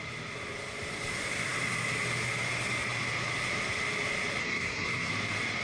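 Steady hiss with an even high whine from machinery running in a spray booth. It gets louder about a second in, then holds steady.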